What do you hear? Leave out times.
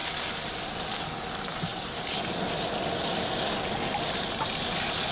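Seafood fried noodles stir-frying in a wok.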